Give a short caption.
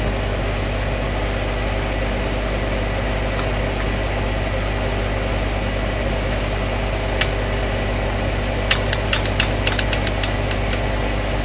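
Steady machine hum with several fixed tones, with scattered small clicks and taps of parts being handled.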